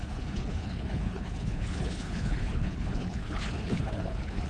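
Steady wind buffeting the microphone, with water washing against a boat hull and a few faint knocks.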